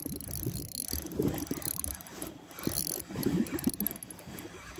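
Spinning reel cranked with an uneven mechanical rattle as a hooked fish is reeled in.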